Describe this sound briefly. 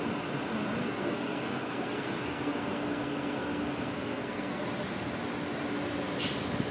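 Electric commuter train rolling slowly, heard from beside its side: a steady rumble with a held hum.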